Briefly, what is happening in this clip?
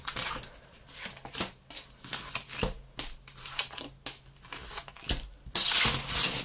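Oracle cards being spread across a wooden tabletop and drawn one by one: soft slides and many light clicks of card on card and card on wood.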